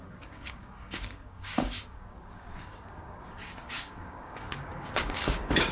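Packaging and parts being handled during unboxing: scattered rustles and light knocks, the loudest about one and a half seconds in and a cluster near the end, over a low steady rumble.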